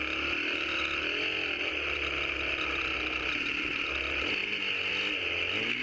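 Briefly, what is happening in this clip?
Honda CRF250R dirt bike's four-stroke single-cylinder engine under way, heard from the rider's seat. The engine pitch rises and falls over and over as the throttle is worked, with a couple of sharp dips.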